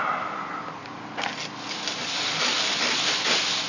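Dry palm fronds rustling and scraping as they are cut with a hand pruning tool: a sharp click about one and a half seconds in, then an uneven dry rustle with scattered small snaps.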